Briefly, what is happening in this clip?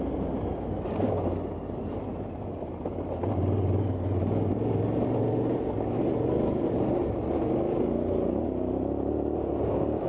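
Yamaha Ténéré 700's parallel-twin engine running as the bike rides a dirt track.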